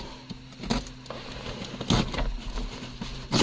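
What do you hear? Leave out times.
Retractable box cutter scraping and slicing through packing tape on a small cardboard box, with a few sharp knocks and clicks of the knife against the box.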